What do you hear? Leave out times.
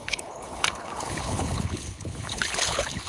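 Seawater washing among shoreline rocks.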